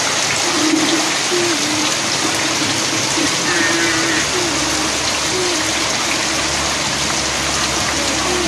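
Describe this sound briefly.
Heavy rain falling steadily on ground and roofs, a dense even hiss.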